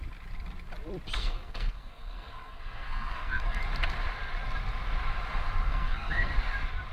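Wind buffeting a wired lapel microphone while riding a Cannondale SuperSix Evo road bike, with a steady low rumble and the hiss of tyres rolling on asphalt.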